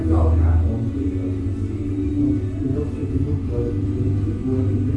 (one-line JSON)
{"title": "wien x - steirerhof", "date": "2015-02-15 21:20:00", "description": "steirerhof, senefeldergasse 25, 1100 wien", "latitude": "48.17", "longitude": "16.38", "altitude": "216", "timezone": "Europe/Vienna"}